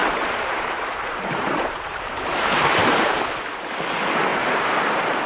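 Small waves washing onto a sandy beach, the surf noise swelling and fading about three times.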